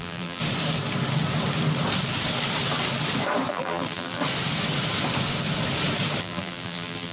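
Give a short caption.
Fried rice sizzling in a wok over a gas flame while it is stirred with a plastic ladle.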